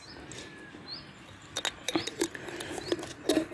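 A cat crunching dry kibble, a few scattered crunches about two seconds in and again near the end.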